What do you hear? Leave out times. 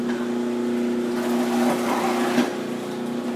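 Commercial continuous-feed food processor running with a steady motor hum while shredding cabbage.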